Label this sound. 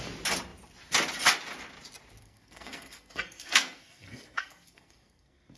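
knocks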